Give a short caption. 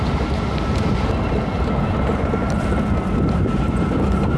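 Pickup truck driving on a rough, snowy dirt road, heard from its open bed: a low rumble with wind buffeting the microphone and a few small knocks.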